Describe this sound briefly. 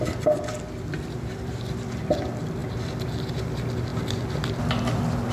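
Light clicks and knocks of a pool pump's plastic seal plate being handled and fitted onto a new motor by gloved hands.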